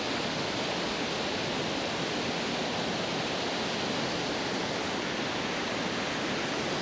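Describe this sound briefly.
River water flowing: a steady, even rush that does not change.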